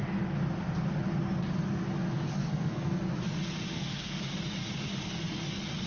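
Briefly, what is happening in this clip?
Tammermatic UltraLux rollover car wash running over a car.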